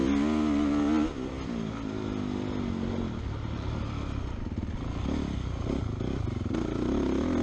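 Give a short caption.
Honda motocross bike's engine revving hard and backing off again and again as it laps the track, the pitch climbing and falling with the throttle.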